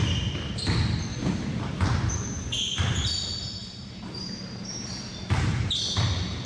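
Basketball being dribbled during play, a run of bounces on the court, mixed with short high squeaks of sneakers on the floor.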